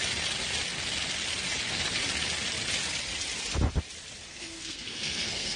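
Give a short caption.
Hail and rain pelting down in a dense, steady hiss.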